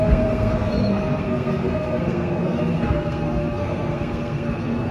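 Seoul Line 4 electric subway train heard from inside the car: running rumble with a steady motor whine that falls slowly in pitch as the train slows, pulling into the station.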